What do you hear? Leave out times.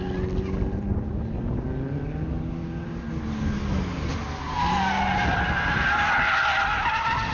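Race car engine note rising and falling as a car brakes and accelerates into a corner.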